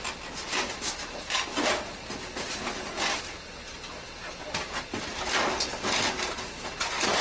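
Plastic automatic egg turner and its trays being lifted, shifted and set down into an incubator base: scattered light knocks, scrapes and rustles, with the loudest clatter near the end.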